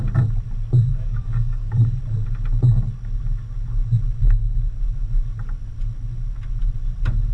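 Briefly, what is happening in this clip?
Boat's twin outboard motors running with a steady low rumble.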